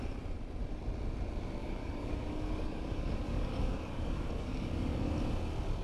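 KTM 1290 Super Adventure S V-twin engine running under steady throttle as the motorcycle picks up speed, mixed with steady wind rush and a heavy low rumble.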